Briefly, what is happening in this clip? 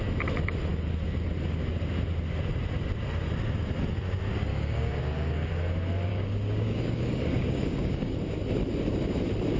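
Motorcycle engine running at road speed.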